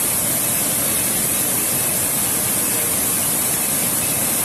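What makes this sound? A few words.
waterfall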